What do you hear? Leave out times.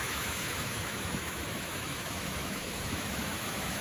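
Steady rush of a waterfall: water pouring over rock ledges and falling into a pool below.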